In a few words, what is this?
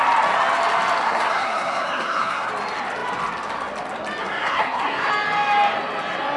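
crowd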